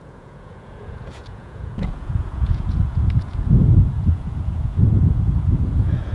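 Wind buffeting the microphone in uneven gusts, a low rumble that starts about two seconds in and swells loudest around the middle and again near the end, with a few faint clicks.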